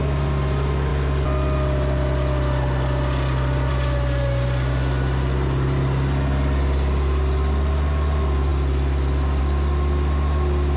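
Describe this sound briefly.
Bobcat 843 skid steer loader's engine running steadily under work.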